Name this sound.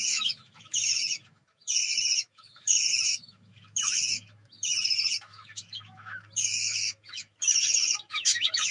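budgerigar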